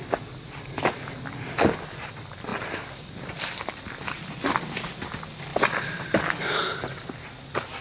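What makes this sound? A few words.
footsteps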